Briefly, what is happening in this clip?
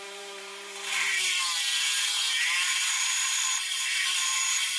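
Bench grinder running with a steady motor hum.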